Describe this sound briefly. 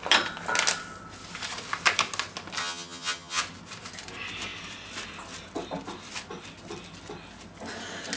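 Hands squishing and turning raw pork pieces in a stainless steel tray, with small clicks and rustles. Dry onion soup mix is shaken from its packet over the meat.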